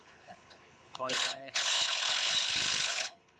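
A loud, steady hissing noise lasting about a second and a half, from repair work under an off-road truck, which starts and cuts off suddenly.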